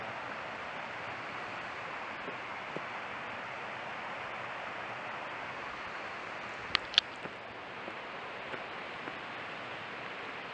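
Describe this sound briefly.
Steady rush of a small waterfall and its stream.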